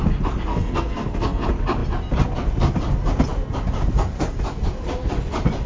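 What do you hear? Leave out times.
On board a steam-hauled passenger train.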